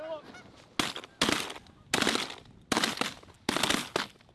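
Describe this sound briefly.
A flock of Canada geese honking continuously overhead.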